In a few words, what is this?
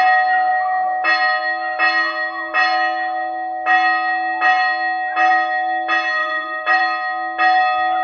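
church bell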